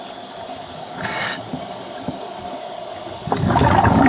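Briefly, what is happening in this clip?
Underwater ambience: a steady hiss with a faint hum and a few faint clicks.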